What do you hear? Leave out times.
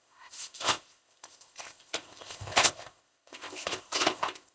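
Handling noise from computer parts and a steel PC case on a wooden table: irregular clicks, knocks and scrapes.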